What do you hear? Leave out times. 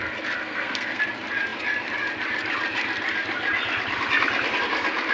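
Dense, steady chorus of peeping and cheeping from a large flock of about 5,000 young broiler chickens, many short high chirps overlapping.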